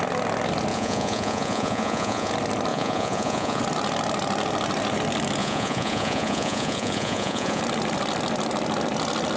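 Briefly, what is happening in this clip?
Drag-race car engines idling, loud and steady.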